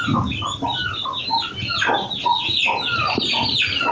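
Chickens calling: a dense run of short falling clucks, several a second and overlapping one another.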